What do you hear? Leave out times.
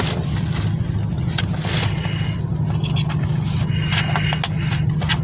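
Plastic DVD case and discs being handled.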